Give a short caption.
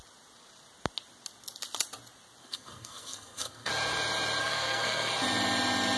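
A few sharp clicks as the plotter head is fitted onto the 3D printer's carriage.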